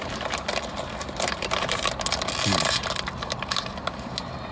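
Irregular close-up crackling and clicking from eating Hello Panda biscuits: a crunchy biscuit being chewed while the plastic packaging is handled. The sound is busiest around the middle.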